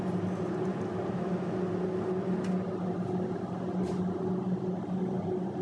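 Steady, loud drone of running diesel machinery in an engine room, a constant low hum with an even rumble and no change in speed.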